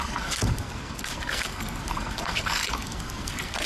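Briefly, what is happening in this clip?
Kayak paddling: water dripping and splashing in small scattered ticks from the paddle blades.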